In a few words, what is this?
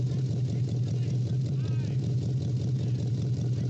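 car exhaust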